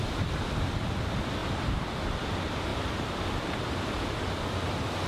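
Wind blowing across the microphone: a steady noise, heaviest at the low end.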